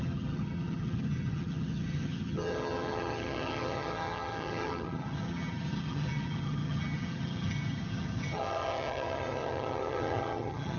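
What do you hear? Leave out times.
Nathan K5LA five-chime air horn on CSX locomotive 130 sounding the grade-crossing signal, long, long, short, long, over the steady rumble of the diesel locomotive. After the last blast the freight cars roll past with wheel clatter on the rails.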